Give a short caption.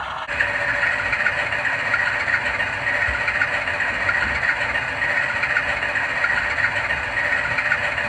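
Model diesel locomotive's onboard sound system playing a steady engine idle.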